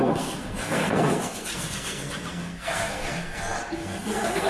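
Free-improvisation vocal sounds made with breath and mouth rather than words: two loud breathy, noisy bursts about a second apart, then softer breath and mouth noises.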